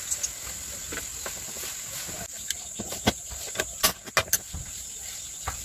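A few sharp metallic clicks and knocks as steel bracket parts and a clamp are handled and set in place against the vehicle floor, the loudest three close together about halfway through.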